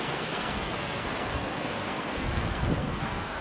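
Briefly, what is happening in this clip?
Steady rush of a shallow, rocky mountain stream running over boulders.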